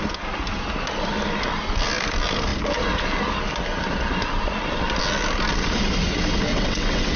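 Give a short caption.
Trek Rail 7 electric mountain bike riding a dirt trail: a continuous rumble of tyres and wind with scattered sharp clicks and rattles.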